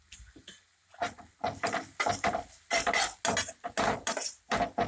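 Slotted nylon spatula scraping and knocking against a nonstick frying pan as it stirs onion-tomato masala in quick repeated strokes, getting louder about three seconds in.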